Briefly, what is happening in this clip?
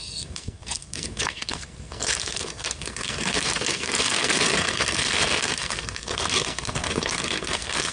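Thin clear plastic bags crinkling and rustling as hands dig through packaged cosmetics, with scattered small clicks and taps.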